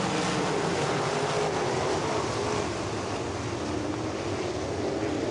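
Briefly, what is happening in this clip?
A field of winged dirt-track sprint cars' V8 engines at full throttle on the green flag: many engines running together, their pitches wavering over each other.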